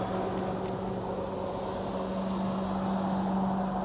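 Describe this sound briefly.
Greenworks 60V battery self-propelled lawn mower with an X blade running and cutting grass.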